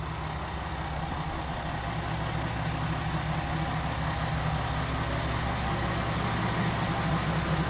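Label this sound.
diesel railcar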